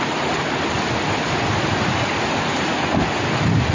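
Steady rain falling, an even hiss. About three seconds in there is a low bump, and uneven low rumbling follows near the end.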